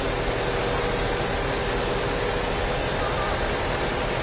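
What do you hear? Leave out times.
Steady city street noise.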